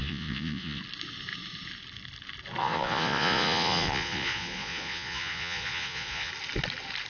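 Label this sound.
water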